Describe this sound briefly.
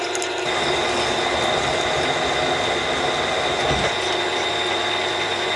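Milling machine spindle running with a twist drill cutting into a metal block: a steady mechanical whine over the noise of the cut.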